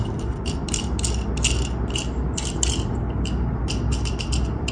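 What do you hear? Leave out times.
Hot Wheels toys and their packaging handled by hand: frequent small clicks, clinks and rattles.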